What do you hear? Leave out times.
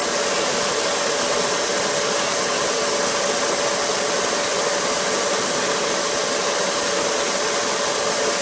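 Shoemaker's finishing machine with wire-brush wheels switched on.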